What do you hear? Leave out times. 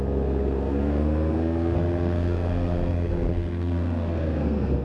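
Paramotor engine and propeller running in flight, with wind rushing past.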